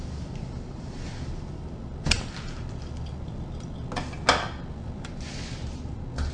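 Flip-flop soles pressing and grinding crushed Goldfish cracker crumbs against a hard floor: a soft gritty crunching, broken by a sharp snap about two seconds in and two more close together a couple of seconds later.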